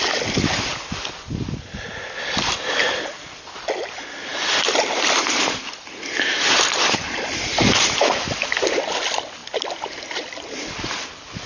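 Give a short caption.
A hooked trout being played on a fly rod, splashing and sloshing at the surface in irregular bursts, with the fly line handled and stripped in by hand.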